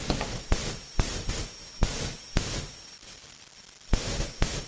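Hair rustling under a hand smoothing it around the head, in swells of hiss broken by several sharp clicks. It fades almost away about three seconds in and starts again near the end.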